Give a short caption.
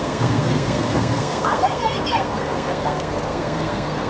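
A fully involved school bus fire being hosed down, over the steady hum of fire engines pumping water. Sharp pops and cracks come from the fire every so often, and distant voices call out now and then.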